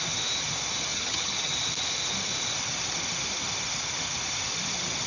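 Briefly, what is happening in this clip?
Steady night chorus of crickets and other insects.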